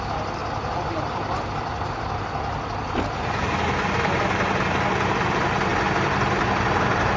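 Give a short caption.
An engine running steadily, with voices in the background.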